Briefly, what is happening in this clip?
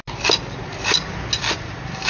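Chinese cleaver chopping ginger on a thick round chopping block.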